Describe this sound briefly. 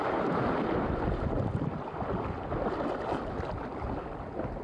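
Wind buffeting the microphone over choppy sea water.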